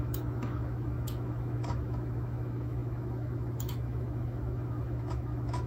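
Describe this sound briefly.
Scattered, irregularly spaced computer mouse clicks over a steady low electrical hum.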